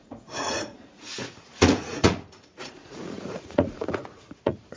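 Steel tube bracket being worked by hand: rasping scrapes, two sharp metal knocks about two seconds in, then lighter clicks and rubbing as gloved hands handle the tube.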